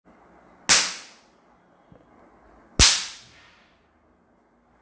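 Two sharp cap-gun bangs about two seconds apart, each with a short ringing tail: ring-cap powder set off by a snap of the fingers.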